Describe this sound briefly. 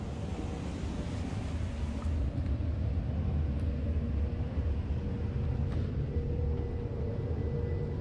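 Steady low rumble of a Bombardier CRJ1000 airliner's cabin.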